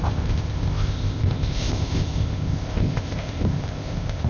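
Steady low road and tyre rumble inside the cabin of an all-electric Nissan Leaf driving on rain-wet roads.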